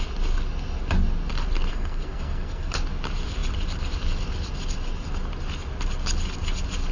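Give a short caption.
Baseball trading cards being flipped through by hand, one card sliding off the stack after another in a quick, continuous run of soft scrapes and clicks, with a few louder clicks now and then.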